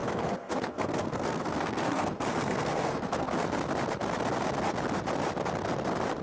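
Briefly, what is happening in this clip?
Wind buffeting the microphone from a moving safari jeep, a dense steady rush with brief gusty dips, over the jeep's running and road noise.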